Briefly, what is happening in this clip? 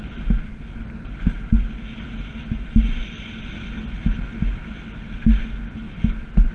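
A mountain bike rattling and knocking as it is ridden down a rough downhill trail, with irregular thuds from bumps over a steady rolling noise.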